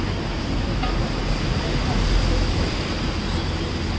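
Steady sizzling of a stuffed paratha shallow-frying in oil on a large iron tawa, over a low rumble of street traffic.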